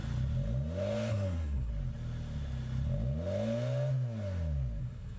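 Honda Fit with a Kakimoto Racing aftermarket exhaust, twin blue-titanium tips, running near idle and blipped twice, the exhaust note rising and falling with each rev. It cuts off suddenly near the end.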